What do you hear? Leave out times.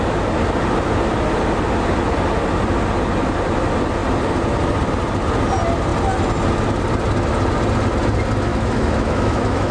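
Pair of British Rail class 73/1 electro-diesel locomotives running on their diesel engines, a steady even drone.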